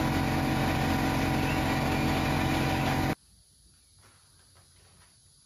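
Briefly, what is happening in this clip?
A mallet knocks a steel cross member into a truck frame, four quick blows.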